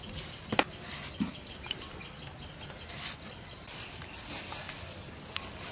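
Kitchen knife trimming the stem ends off green chillies held in the hand: a few sharp clicks, the sharpest about half a second in, with brief rustles in between.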